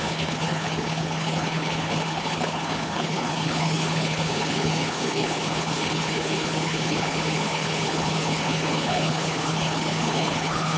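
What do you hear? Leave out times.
Plastic granule extrusion line running: a steady mechanical drone from the drive motor and gearbox, with a constant low hum under an even hiss.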